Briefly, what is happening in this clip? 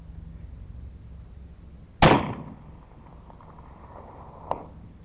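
A single shot from a Sharps rifle chambered in 45-120: one loud sharp report with a short rolling tail.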